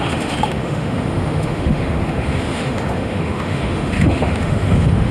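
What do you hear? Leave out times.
Hooked largemouth bass splashing at the water's surface as it is reeled in to the bank.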